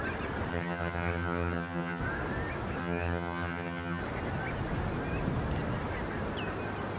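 A faint, distant flock of birds calling continuously, many short overlapping calls, over a low rumble of wind.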